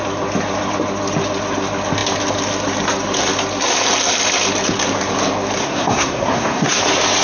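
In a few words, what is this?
dishwasher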